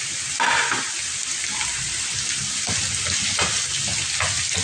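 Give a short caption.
Chopped garlic and onions sizzling in melted butter in a frying pan, with a wooden spatula tapping and scraping on the pan as they are stirred.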